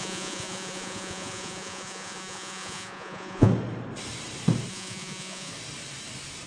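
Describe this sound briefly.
A loud, steady hiss that stops and starts several times, with sharp knocks as plastic soap-mold tubes are set into and taken out of a soap pusher's metal trough.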